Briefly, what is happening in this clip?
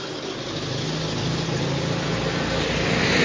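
Motor vehicle engine running while driving along a street, a steady low hum.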